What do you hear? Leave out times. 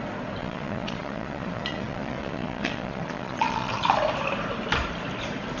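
Clear plastic being handled.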